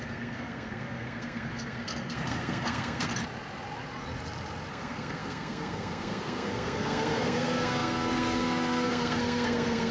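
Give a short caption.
Diesel farm machinery running through several shots of a maize silage harvest: a Claas Jaguar 870 forage harvester and a John Deere tractor hauling a silage trailer.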